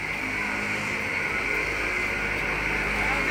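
Steady mechanical hum with a hiss over it, from a kiddie carousel ride turning.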